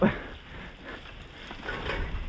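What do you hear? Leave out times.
Mountain bike descending a muddy, rooty forest trail.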